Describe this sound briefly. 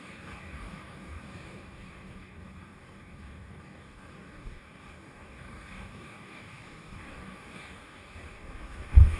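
Water rushing and splashing around a kiteboard riding over choppy shallows, with some wind.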